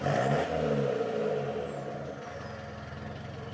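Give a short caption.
Mitsubishi Triton DI-D turbo-diesel idling through a stock exhaust with a muffler delete pipe. It is revved in three pairs of quick blips, and after each the turbo gives a high, thin whistle that falls in pitch as the revs drop. The owner calls it a new little whistle and thinks it came with the new intercooler piping.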